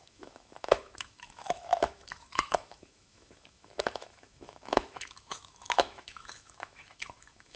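Close-up chewing of pork-rib rice noodle rolls, with sharp irregular crunches about once a second as the teeth work through tough rib gristle, between softer wet mouth sounds.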